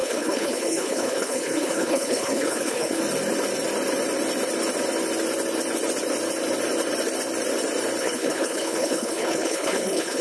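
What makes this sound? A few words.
power tool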